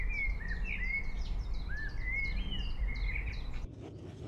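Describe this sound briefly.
Songbirds singing a rapid run of chirps and warbling phrases over a low rumble.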